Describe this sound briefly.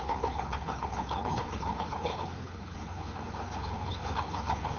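Shantui crawler bulldozer's diesel engine running steadily as it pushes sand, with its steel tracks rattling and giving small scattered squeaks.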